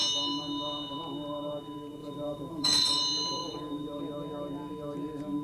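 A Buddhist ritual bell struck twice, about three seconds apart, each strike ringing on with a long fading tone over group chanting of a Zen dharani.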